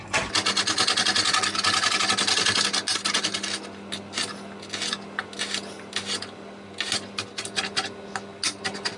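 Chef's knife rapidly chopping fresh mint on a chopping board: quick taps of the blade, about eight a second, for the first few seconds, then slower, scattered chops.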